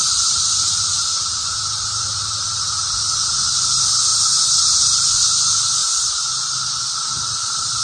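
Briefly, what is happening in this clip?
Brood X periodical cicadas in full chorus.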